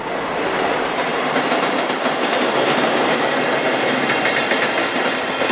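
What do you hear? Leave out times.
An electric locomotive hauling a single Taki 44000-series gasoline tank wagon passes on the rails, wheels clattering over the rail joints.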